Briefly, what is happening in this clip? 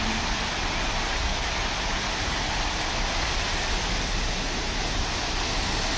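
Dancing water fountain: rows of vertical jets spraying and splashing back into the basin, a steady rush of water.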